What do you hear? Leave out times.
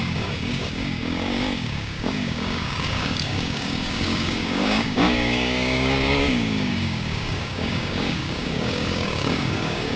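Enduro motorcycle engine under way, heard close up from the bike itself, revving up and down over and over as the throttle is worked.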